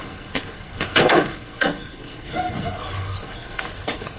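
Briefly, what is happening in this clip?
Chainsaw being pull-started without catching.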